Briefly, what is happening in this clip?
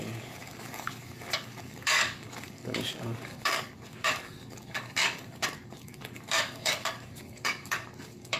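A spoon stirring thick sauce in a cast-iron skillet, making irregular sharp clinks and scrapes against the pan.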